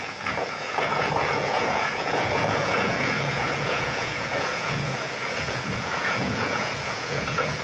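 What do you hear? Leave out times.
Loud, steady mechanical noise with an uneven low pulsing underneath.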